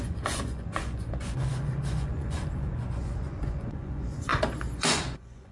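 Light clicks and two sharp plastic-and-metal clacks, about four and four and a half seconds in, as a DeWalt jobsite table saw's rip-fence lock lever and controls are handled, over a low steady hum.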